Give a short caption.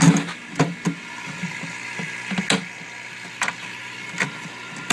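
Scattered sharp clicks and knocks from handling around a mesh-fronted enclosure.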